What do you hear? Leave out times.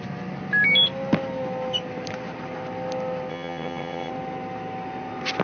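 Tractor engine running steadily under load while pulling a planter, heard from inside the cab.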